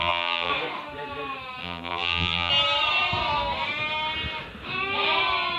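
A penned flock of merino sheep bleating, several animals calling over one another. The calls come in three spells: at the start, from about two to four seconds in, and again near the end.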